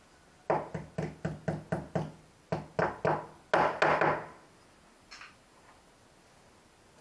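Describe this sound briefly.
Hammer driving wall plugs into drilled holes in a masonry wall.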